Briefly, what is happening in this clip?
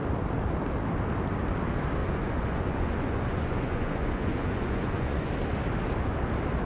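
Train running along the rails with a steady rumble and wheel clatter.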